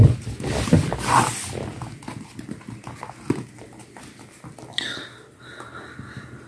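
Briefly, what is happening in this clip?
Puppies playing on a laminate floor: paws scrabbling and tapping.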